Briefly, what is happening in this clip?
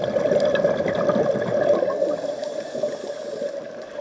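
Scuba diver breathing through a regulator underwater: a short hiss on each inhale.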